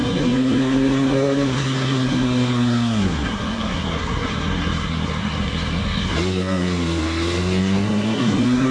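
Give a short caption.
Sport motorcycle engine heard from the rider's position.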